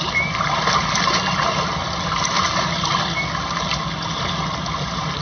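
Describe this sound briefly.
Steady rush of a flowing river.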